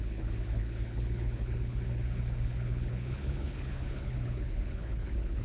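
Car engine and tyres running at low speed, heard from inside the cabin as a steady low hum. The engine note eases off about four and a half seconds in as the car slows to a stop.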